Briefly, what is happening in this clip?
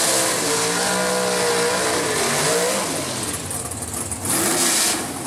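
A drag-racing car's engine idling steadily.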